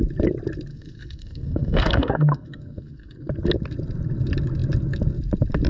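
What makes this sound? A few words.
underwater bubbles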